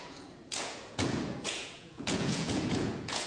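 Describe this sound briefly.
A group of performers stamping and slapping in unison in a step routine.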